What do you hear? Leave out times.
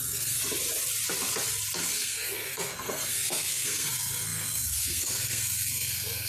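Miki egg noodles with chicken and vegetables sizzling in a pan while being stirred and tossed with a cooking spoon, with frequent clicks and knocks of the spoon against the pan over a low steady hum.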